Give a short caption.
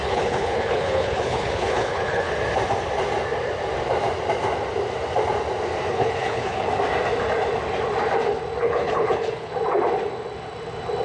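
A ten-car JR East 209 series electric train pulling out of the station and accelerating past. Its VVVF-inverter traction motors give a whine that rises in pitch as it gathers speed. Later the wheels clack over rail joints as the last cars go by, and the sound fades as the train pulls away.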